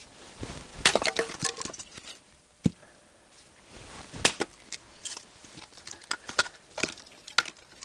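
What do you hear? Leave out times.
Hatchet splitting firewood into kindling.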